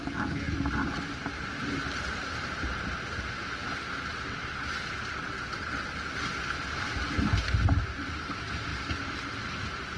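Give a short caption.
The hull of the icebreaker Polarstern pushing slowly through heavy pack ice.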